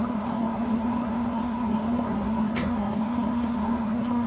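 A steady low hum with one faint click a little past the middle.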